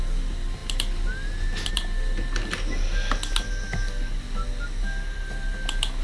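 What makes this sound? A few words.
computer mouse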